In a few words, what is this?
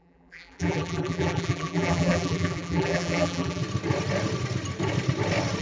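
sewing machine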